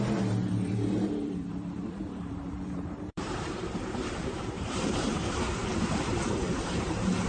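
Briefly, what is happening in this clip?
Motorboat engine running with a steady hum that sinks slightly in pitch.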